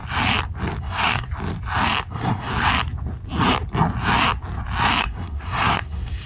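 A plastic spoon scraping and crunching into a cup packed with shaved soap, in a steady rhythm of about nine strokes, roughly one every three-quarters of a second, stopping near the end.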